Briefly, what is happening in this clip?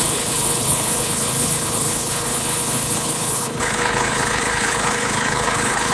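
Gas-engine pressure washer running steadily while its spray hisses against a stainless steel washing-machine drum.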